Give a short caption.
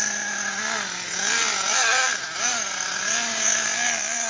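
Radio-controlled car's motor revving up and down again and again as it is driven, its pitch rising and falling in repeated glides.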